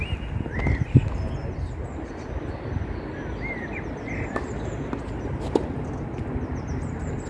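A few sharp knocks of a tennis ball: one right at the start, one about a second in and one near six seconds in. Between them, birds chirp over a steady outdoor background hiss.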